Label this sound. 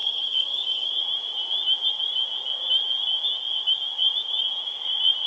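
insects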